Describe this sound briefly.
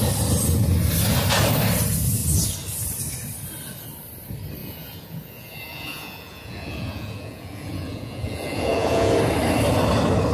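Double-stack intermodal freight train rolling past close by, its wheels rumbling and clattering over the rails.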